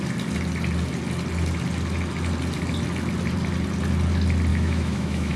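Eggplant and chickpea stew simmering in a frying pan on a gas stove: a steady, watery bubbling hiss over a low hum, with one sharp click at the very end.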